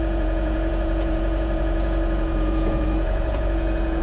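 Mecalac 6MCR compact excavator's engine running steadily at low revs, a continuous hum with a steady tone over it and a brief wobble about three seconds in.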